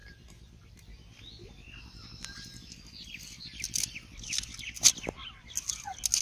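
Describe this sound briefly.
Small birds chirping in the background, many short high calls and little trills.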